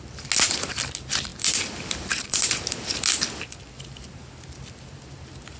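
Blue glitter slime stretched and pulled by hand, crackling and tearing in a few sharp bursts over about three seconds, then going quiet.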